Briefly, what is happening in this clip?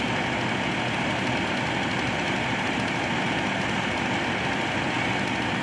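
Fire apparatus engine running steadily at the scene, an even drone that holds the same level throughout.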